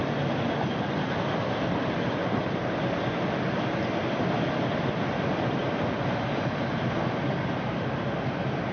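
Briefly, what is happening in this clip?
Former JR East KiHa 40 diesel railcar train pulling out: its diesel engines run and its wheels roll over the rails as the cars pass.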